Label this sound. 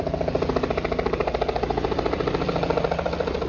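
engine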